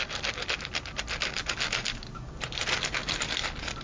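Long fingernails tapping quickly on a unicorn-shaped toy, a dense run of sharp clicks with a brief pause about halfway through.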